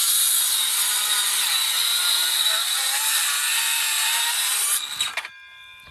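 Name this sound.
circular saw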